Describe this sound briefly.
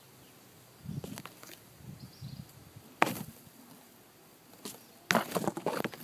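Leaves and twigs rustling and crackling in short bursts: three clusters.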